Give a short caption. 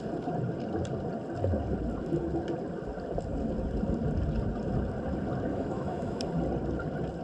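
Underwater ambience picked up by a dive camera's housing: a steady, muffled churning of water.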